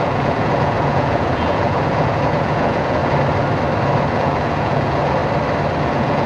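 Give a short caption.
Steady background noise with a faint, even hum, unchanging throughout; no distinct clicks or tool sounds stand out.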